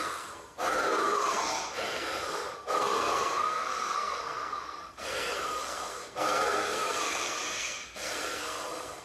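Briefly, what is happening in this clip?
A man breathing deeply and heavily while immersed in an ice bath, the hard breathing of cold exposure.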